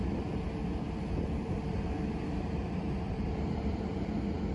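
Wind buffeting the microphone on the open deck of a ferry under way, a steady low rumble with a faint machinery hum underneath.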